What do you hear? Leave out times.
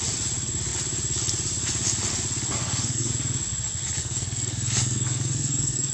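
A small engine running steadily.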